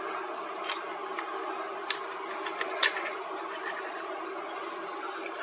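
A few sharp, isolated clicks and taps as the two halves of a small plastic radio case are handled and pulled apart, over a steady low hum.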